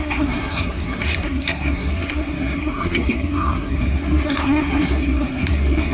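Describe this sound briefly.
Bicycle on studded tyres rolling over a snow- and ice-covered road: a steady low rumble with scattered crackling ticks.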